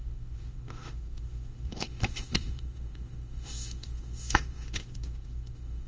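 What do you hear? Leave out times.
Light plastic rustling and scattered sharp ticks as a trading card is handled and slid into a clear plastic card sleeve.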